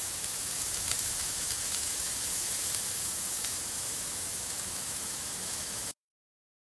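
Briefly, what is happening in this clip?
Meat sizzling on a wire grill over charcoal.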